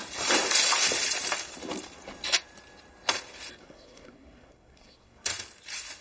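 Grain spilling and scattering from a large round winnowing basket as it is dropped, a dense rustling clatter lasting about two seconds. A few sharp single knocks follow.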